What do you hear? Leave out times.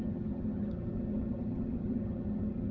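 Steady drone of a parked airliner heard from inside the cabin: a constant low hum with a fixed tone over a low rumble, from the aircraft's air and power systems or idling engines.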